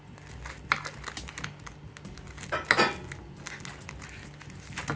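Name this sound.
cutlery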